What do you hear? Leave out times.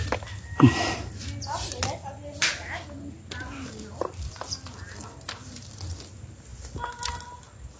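Hands pulling apart a dry, fibrous arrowroot root mass to get at the tubers. Roots tear and rustle and soil crumbles, with scattered crackles and a couple of sharper knocks.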